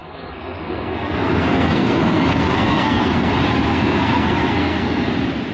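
Deutsche Bahn ICE high-speed train passing by: a rushing noise that swells over the first two seconds, holds, and fades near the end, with a faint whine falling in pitch as it goes past.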